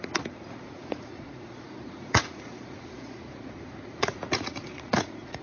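Sharp plastic clicks and taps from handling a DVD case and disc: a few near the start, one loud snap about two seconds in, and a cluster of clicks near the end, over a low steady electrical hum.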